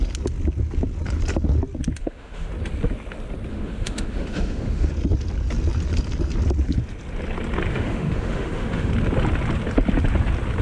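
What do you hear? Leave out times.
Mountain bike ridden down a dirt singletrack: tyres rolling and crunching over the dirt, the bike rattling, and wind buffeting the microphone as a low rumble.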